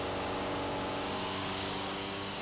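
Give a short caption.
Birkin S3's engine pulling hard under full throttle.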